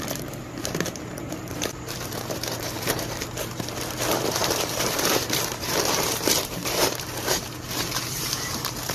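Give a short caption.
Plastic courier mailer and clear plastic wrapping being handled and opened, crinkling and rustling with many sharp clicks, and scissors cutting the mailer.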